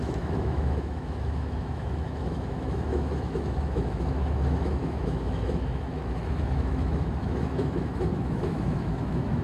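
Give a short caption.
Diesel locomotives of Norfolk Southern and BNSF rumbling past at low speed, their engines running steadily, with wheels clicking over rail joints.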